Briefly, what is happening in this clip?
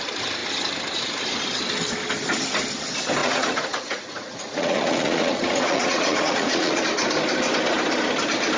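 Zamperla Family Gravity Coaster mine train running on its steel track: a steady mechanical rumble and rattle of wheels on rails.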